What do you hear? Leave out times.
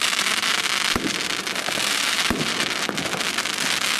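Nico 'Time Rain' 13-shot 30 mm fireworks battery (cake) firing.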